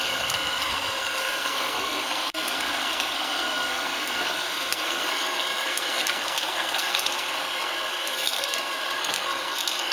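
Homemade well-drilling rig running: its motor and chain-and-sprocket drive turn the drill pipe with a steady whine over a busy mechanical rattle.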